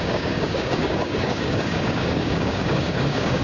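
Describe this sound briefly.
Freight cars of a long mixed manifest train rolling past close by.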